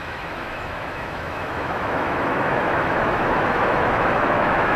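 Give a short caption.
Airbus A321's twin jet engines on the landing rollout along a wet runway.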